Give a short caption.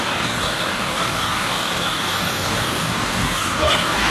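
Road vehicle noise.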